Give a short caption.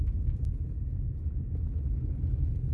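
Steady low road rumble heard inside a car's cabin as it drives slowly over a gravel road: tyres rolling on the gravel, with a few faint ticks.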